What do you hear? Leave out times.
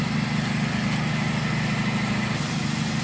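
Motorised grinder running with a steady hum while it grinds fried peanuts, dried red chillies and garlic into peanut-sauce paste.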